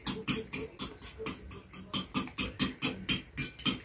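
Fork beating egg in a plate, clicking against the plate in a quick, steady rhythm of about five strokes a second.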